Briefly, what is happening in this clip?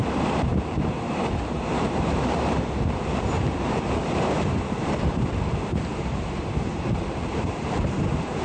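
Passenger carriage of a moving Thai ordinary-class train, heard from inside with its windows open. The wheels run on the track in a steady rumble.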